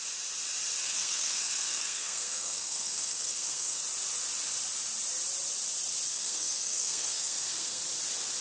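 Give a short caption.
CO2 laser cutter cutting steel plate: a loud, steady hiss of assist gas jetting from the cutting nozzle.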